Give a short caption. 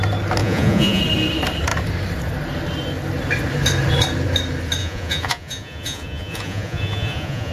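Vehicle traffic: a motor vehicle engine running with a steady low rumble, several short high beeps and scattered light clicks.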